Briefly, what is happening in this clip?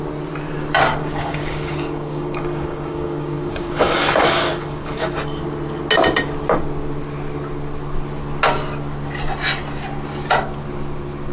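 Spoons clinking and scraping against bowls and a pan as ice cream and bananas Foster are dished up.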